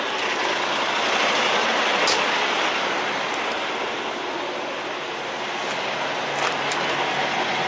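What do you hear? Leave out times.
Steady noise of an idling diesel semi-truck, swelling and fading slowly.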